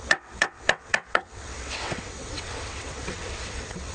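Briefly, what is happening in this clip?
Steel chisel driven into a log with a wooden mallet, cutting out a hole.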